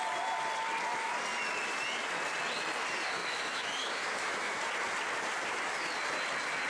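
A crowd applauding steadily, a dense even clapping that neither builds nor fades.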